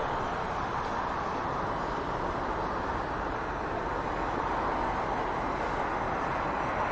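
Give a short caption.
City street traffic ambience.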